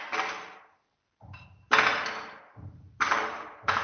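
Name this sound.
sculpting tools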